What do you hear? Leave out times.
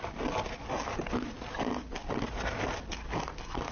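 Refrozen crushed ice being scooped and scraped with a metal spoon from a tray and crunched between the teeth: a dense, continuous run of crackling clicks.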